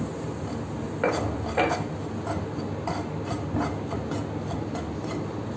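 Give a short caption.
A spoon scraping and stirring dry gram flour (besan) in a non-stick frying pan as it roasts, with a few short scrapes and taps on the pan now and then over a faint steady background.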